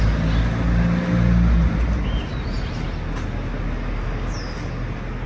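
Low engine hum of a vehicle, loudest in the first two seconds and then easing off, with a few short high bird chirps over it.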